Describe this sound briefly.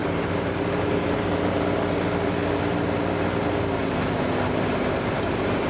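SeaRey amphibian's engine and pusher propeller droning steadily from inside the cockpit, with a rush of airflow.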